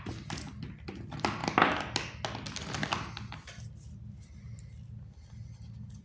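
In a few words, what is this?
crayon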